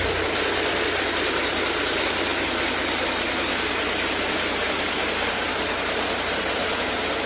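Fast-flowing floodwater rushing through a street, a steady, even rush.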